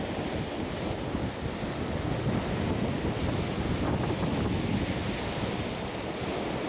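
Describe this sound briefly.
Sea surf washing steadily over a rocky shore, a continuous rushing of breaking waves, with wind buffeting the microphone.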